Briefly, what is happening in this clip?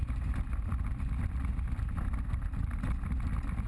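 Off-road vehicle engine running steadily on a trail ride, a continuous loud mechanical drone with no clear revving.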